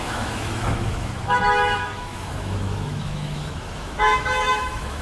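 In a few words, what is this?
car horn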